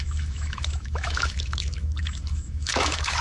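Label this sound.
water splashing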